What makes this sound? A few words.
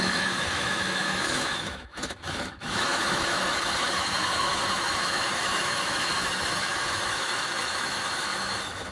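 reciprocating saw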